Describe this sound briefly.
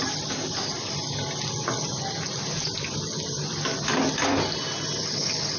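Steel slotted spoon clinking and scraping against a wok and a mesh strainer as shallow-fried cutlets are lifted out of the oil, in several clusters of clinks, over a steady hiss of the oil still sizzling.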